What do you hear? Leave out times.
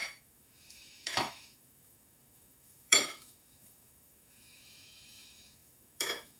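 A metal table knife clinking and scraping against an oval china serving dish while spreading a layer of grated potato. There are five sharp clinks, with softer scraping between them.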